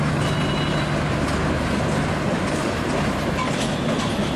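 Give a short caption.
Passenger trains running on the rails.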